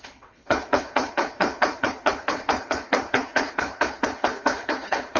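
A metal spoon knocking rapidly and evenly against a metal baking pan, about five knocks a second, starting about half a second in, as brownie batter is spread in the pan.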